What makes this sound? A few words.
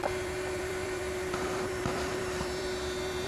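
electrical hum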